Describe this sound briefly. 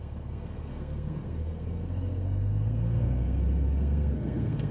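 Vehicle engine and road noise while driving at speed.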